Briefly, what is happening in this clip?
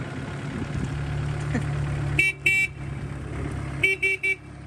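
Cat forklift's engine running as it drives, with short horn toots.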